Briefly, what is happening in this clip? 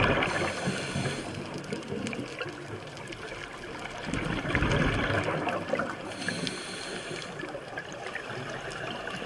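Scuba breathing through a regulator underwater.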